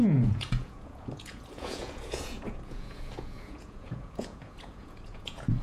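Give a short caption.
Two people chewing and biting mouthfuls of rice and egg-and-pork curry, with many small wet clicks from the mouths.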